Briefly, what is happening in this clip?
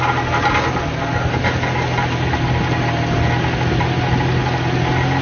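Kubota L4018SP tractor's diesel engine running steadily under load while pulling a rear disc plough through dry field soil.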